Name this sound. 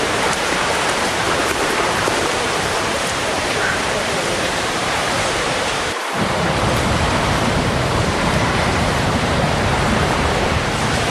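waterfall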